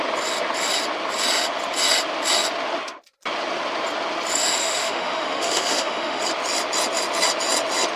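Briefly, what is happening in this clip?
Hand-made steel chisel cutting a maçaranduba hardwood blank spinning on a homemade wood lathe: a continuous rasping scrape of the tool shaving the wood.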